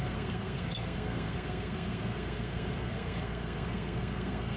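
Steady low mechanical hum, with a few faint light clicks of small metal screws and brackets being handled, several around the first second and one more past three seconds.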